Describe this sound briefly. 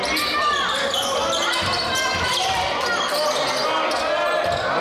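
Basketball game sounds in a gymnasium: the ball bouncing on the wooden floor with scattered sharp knocks, under a constant murmur of voices from players and spectators echoing around the hall.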